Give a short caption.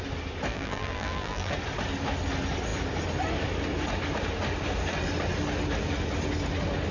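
A train running close by: a heavy low rumble with wheels clicking over the rail joints. It stops suddenly and the train's whistle sounds two long blasts, a chord of several tones.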